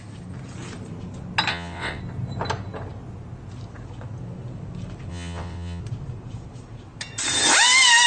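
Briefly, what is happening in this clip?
Die grinder porting a shovelhead cylinder head.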